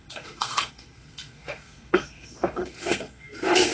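Foil wrapper of a small chocolate truffle crinkling as it is handled and opened: short, irregular crackles and rustles, the loudest near the end.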